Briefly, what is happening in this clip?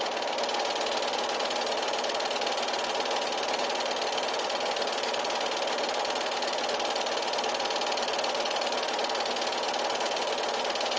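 8mm film projector running steadily, an even mechanical whirr that holds the same level throughout.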